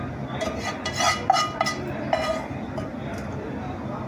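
Spatula scraping prawn masala out of a frying pan into a pot of biryani rice: a series of clinks and scrapes on the metal pans, each ringing briefly. The loudest comes about one and a half seconds in, and another near the end.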